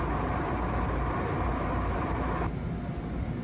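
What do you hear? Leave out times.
Train noise in an underground rail station.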